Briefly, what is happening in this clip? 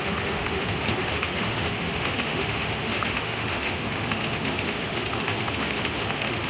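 Model train rolling over the layout's track: a steady crackling rattle with many faint clicks of wheels over rail joints and turnouts, under a faint steady hum.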